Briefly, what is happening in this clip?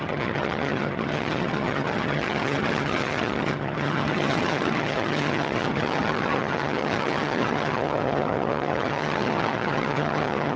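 Loud, steady wind rush buffeting the microphone of a motorcycle riding at speed, with the bike's running and road noise mixed in.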